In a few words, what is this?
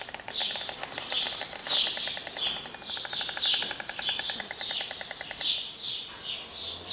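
cow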